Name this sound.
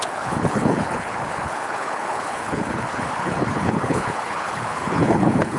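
wind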